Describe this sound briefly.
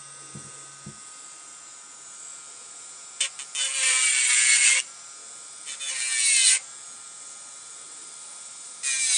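Electric nail drill running with a steady high whine, its sanding bit grinding against artificial nails in repeated passes.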